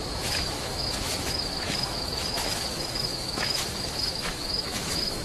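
Crickets chirping steadily in a night ambience, with a few soft footsteps through grass.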